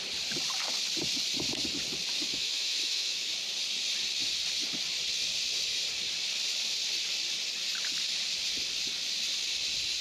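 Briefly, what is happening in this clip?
Steady high-pitched drone of insects in the riverside trees, running without a break. A few sharp knocks cut through it.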